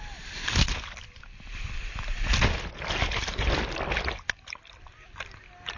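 River rapids splashing and sloshing over a camera at water level on a raft, in heavy surges about a second in, around two and a half seconds and again through the third and fourth seconds, easing near the end.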